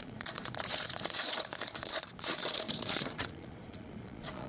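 Foil trading-card pack wrapper being torn open and crinkled by hand, a dense crackling rustle that stops about three and a half seconds in.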